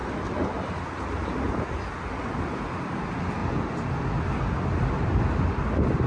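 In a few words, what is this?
road traffic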